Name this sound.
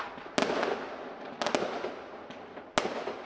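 fireworks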